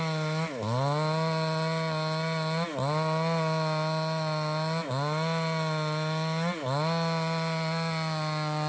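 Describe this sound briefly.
New West 628 two-stroke chainsaw with a 24-inch bar running at full throttle, cutting into the base of a thick sengon trunk.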